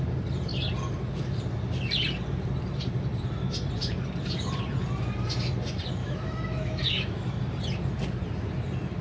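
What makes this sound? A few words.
parrot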